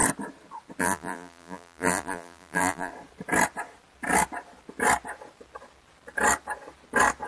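Large tailor's shears cutting through soft fabric, a crisp snip of the blades about every three-quarters of a second, with one slightly longer pause a little past the middle.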